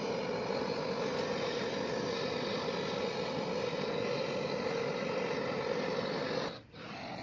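Hose-fed handheld gas torch burning steadily as its flame heats a steel ladle of metal. The sound drops off sharply about six and a half seconds in.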